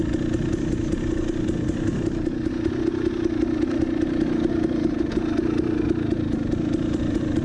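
KTM 300 XC two-stroke single-cylinder dirt bike engine running at a steady throttle while riding over rough single track, with light rattling and clatter from the bike.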